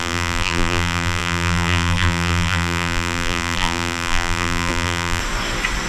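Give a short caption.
Close-up eating sounds of crispy pata (deep-fried pork knuckle) being chewed: wet chewing and lip smacks with many small scattered clicks.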